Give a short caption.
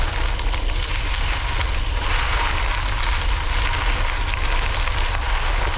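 Wind buffeting the microphone as a steady low rumble, over a continuous crackling hiss that swells several times.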